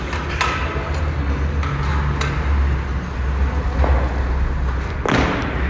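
Steady low hum in a large room, with a few light clicks and one sharp knock about five seconds in.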